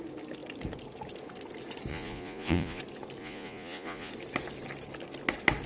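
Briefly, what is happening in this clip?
A pot of tomato-based soup simmering with a soft, steady bubbling as washed spinach is tipped in from a bowl.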